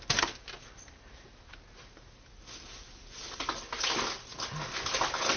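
Plastic produce packaging rustling and crinkling as groceries are handled and set on a counter. There is a short knock near the start, and the rustling is heaviest in the second half.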